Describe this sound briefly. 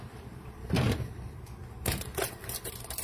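Intermittent crinkling and rustling with scattered sharp clicks and knocks.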